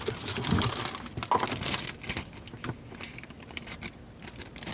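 Plastic wiring-harness connectors and cables being handled and plugged into the back of a car stereo head unit: a run of small clicks and rustles in the first two seconds or so, then fainter, scattered handling noises.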